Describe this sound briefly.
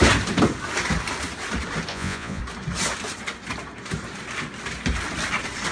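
Several pit bull–type dogs breathing and sniffing close to the microphone, among irregular rustling and bumps from the phone being handled.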